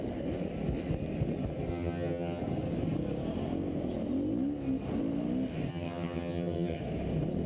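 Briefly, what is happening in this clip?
Dirt bike engine heard close up from the bike itself, running hard and revving up and down as the rider works the throttle through the course.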